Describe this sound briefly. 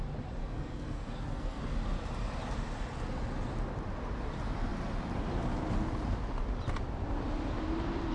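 Steady low rumble of wind buffeting and road noise picked up by a GoPro on the handlebars of an electric scooter riding city streets, with traffic around.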